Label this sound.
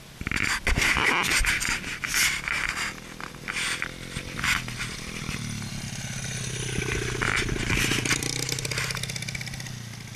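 dirt bike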